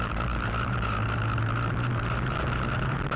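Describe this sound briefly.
Race car engine running hard, heard loud from inside the cockpit, its pitch stepping up and down as the driver works the throttle around a dirt track.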